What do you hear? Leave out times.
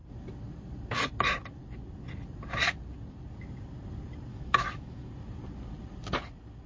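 Quick sharp clicks of kitchen scissors snipping a green chili into pieces.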